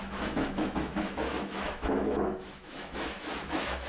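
Quick repeated rubbing or scraping strokes, several a second, loudest about two seconds in.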